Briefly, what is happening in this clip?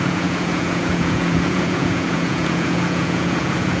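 A steady low mechanical hum with a few constant droning tones under an even hiss, unchanging throughout.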